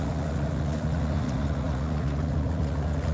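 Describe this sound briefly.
A boat's engine running steadily with a low, even hum, under wind and water noise.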